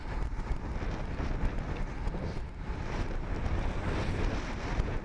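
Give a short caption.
Steady wind rush on the microphone of a camera mounted on a road bike riding at speed on asphalt, swelling louder now and then, with the hum of the bike's tyres on the road.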